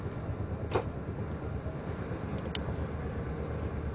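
DB class 648 LINT diesel railcar running along snow-covered track, heard in the cab: a steady low rumble of engine and wheels, with a sharp knock about a second in and a fainter click near three seconds.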